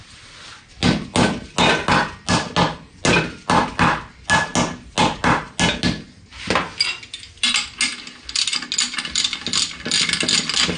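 Hand ratchet clicking as it runs in the bolts that hold a wheel hub bearing assembly to a steering knuckle. It goes in strokes of about two a second, then faster ratcheting from about seven seconds in.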